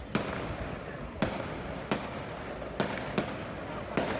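Aerial fireworks shells bursting overhead: six sharp bangs in about four seconds at irregular intervals, over a steady background noise.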